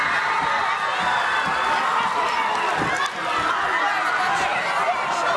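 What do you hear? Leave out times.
A crowd of teenage students cheering and screaming together. It breaks out suddenly and holds at full strength.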